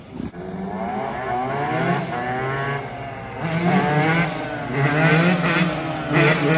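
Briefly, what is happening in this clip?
Motorcycle engine revving.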